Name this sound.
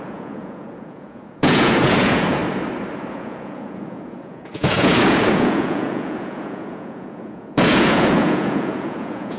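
fireworks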